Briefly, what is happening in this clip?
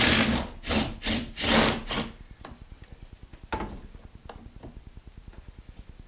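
Hand tools working bolts under a car's hood.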